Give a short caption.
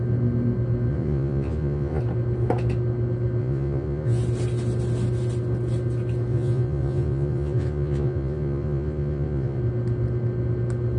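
Steady low electrical hum, like a running motor or appliance.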